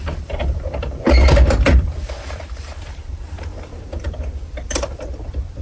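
A door being pulled shut with a short clatter of knocks and rattles, then a light click from its handle near the end.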